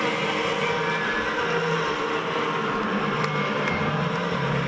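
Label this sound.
crowd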